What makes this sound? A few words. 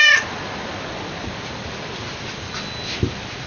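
cat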